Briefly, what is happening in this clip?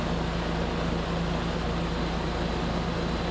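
Newly installed Trane air-conditioning condenser running in cooling: a steady rush from the outdoor fan over a constant compressor hum.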